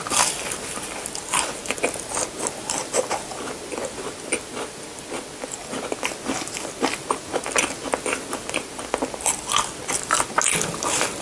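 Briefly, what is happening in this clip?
Close-miked eating of a chocolate-topped Krispy Kreme waffle donut: bites and chewing with soft crunches and wet mouth sounds.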